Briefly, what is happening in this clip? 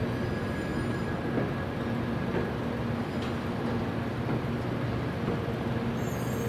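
Class 923 'Doctor Yellow' Shinkansen train rolling slowly over a level crossing: a steady rumble and hum from the cars.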